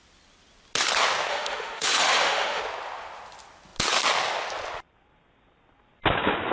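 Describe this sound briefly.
Four shotgun blasts, each trailing off in a long echo.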